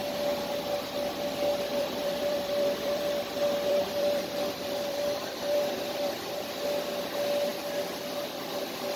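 HDPE pipe extrusion line machinery running: a steady whooshing machine noise with a constant mid-pitched hum in it, like a blower or motor, unchanging throughout.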